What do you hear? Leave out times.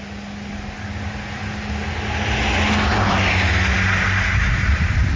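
A car driving past on the road.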